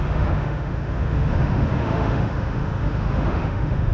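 Motorcycle engine running at a steady cruise, heard from the rider's seat, with an even rush of road and wind noise over a low, unchanging engine note.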